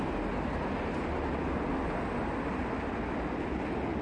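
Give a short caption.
Steady din of road traffic under an elevated roadway, a continuous rumbling noise with no single vehicle standing out.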